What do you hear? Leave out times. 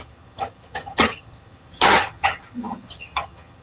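Scattered plastic clicks and knocks from the parts of a stick vacuum cleaner being handled, with no motor running.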